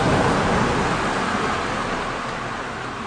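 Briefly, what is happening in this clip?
Electric commuter train passing on the Jōban Line.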